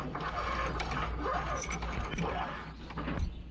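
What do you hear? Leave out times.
Rope being worked through a pulley block and the daggerboard trunk of a sailboat: irregular rubbing and scraping with many scattered clicks of hardware.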